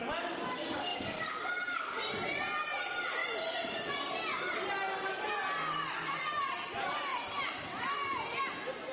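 Many children's voices shouting and calling over one another, with high calls rising and falling in pitch throughout.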